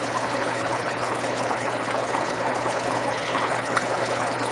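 Goat-meat stock (yakhni) boiling steadily in a wide pan, a continuous bubbling hiss, with a few faint ticks near the end.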